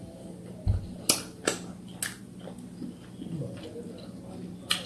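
Close-miked eating sounds: a few sharp mouth clicks and smacks while chewing fried chicken, with a low thump about a second in.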